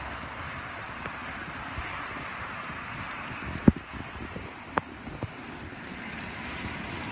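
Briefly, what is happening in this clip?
Steady outdoor background noise with wind on the microphone, broken by a few sharp knocks and clicks.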